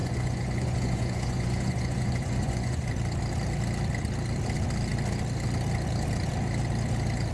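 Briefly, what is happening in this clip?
Single-engine light aircraft's engine running steadily at low power as the plane taxis, heard from inside the cockpit as an even, unbroken low hum.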